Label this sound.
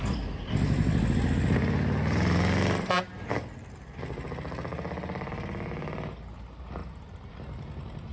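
truck horn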